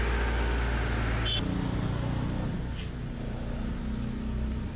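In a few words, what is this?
vehicle engine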